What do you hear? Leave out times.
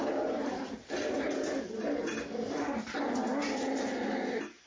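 Cavalier King Charles Spaniel puppies growling and yapping as they play-fight, almost without pause, with a couple of brief breaks.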